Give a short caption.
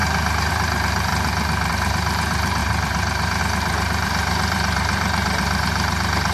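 Tractor diesel engine chugging at idle.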